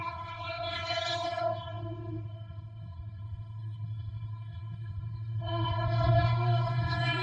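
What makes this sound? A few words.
locomotive horn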